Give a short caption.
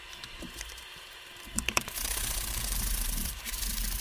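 Hand sanding with a folded sheet of sandpaper on a wooden casting pattern coated with body filler, smoothing it toward shape.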